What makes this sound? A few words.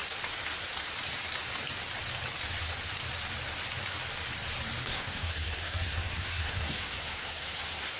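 rain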